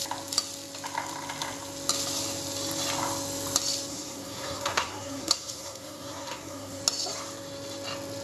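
Perforated steel ladle scraping and clicking against a kadai as cooked black chickpeas are scooped out, with a sharp clink every second or so over a steady hiss.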